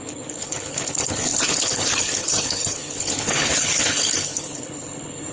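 Cold water poured from a glass into an empty stainless steel blender jar, splashing onto the metal bottom and blades for about four seconds.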